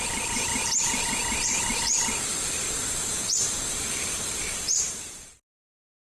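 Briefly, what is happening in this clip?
Rainforest ambience: a steady high insect drone and pulsing insect chirring.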